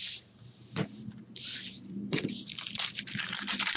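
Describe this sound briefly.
Trading cards handled on a desk.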